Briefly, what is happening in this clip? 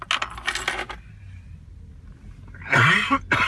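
Car key and remote fob clicking and jangling as it is handled and pulled from the key-cloning device's antenna slot.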